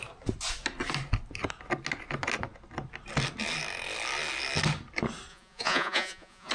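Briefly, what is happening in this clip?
Hand ratchet clicking in short, irregular runs, with small knocks of the tool against the metal fog light bracket, as its bolts are turned.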